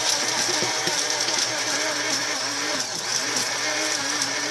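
Countertop blender running steadily, crushing ice cubes into a chocolate protein shake, its motor pitch wavering up and down as the ice churns against the blades.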